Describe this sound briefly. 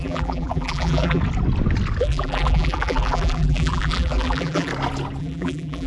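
Boat engine running under way, a steady low hum over a rushing noise.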